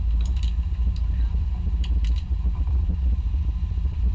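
Sport-fishing boat's engine running with a steady low rumble, with a few faint sharp ticks.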